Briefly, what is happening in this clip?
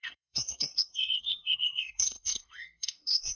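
Male hill blue flycatcher (sulingan gunung) singing loud and without a break: a fast run of high, sweet whistled phrases full of notes that slide up and down, with only short pauses between them.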